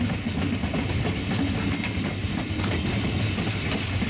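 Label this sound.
train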